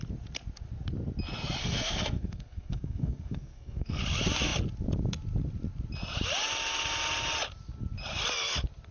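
Cordless drill spinning a flexible dryer-vent cleaning rod and brush inside the vent duct, in about five short bursts, the motor whine rising as it spins up and falling as it stops each time. A low rumble comes between the bursts.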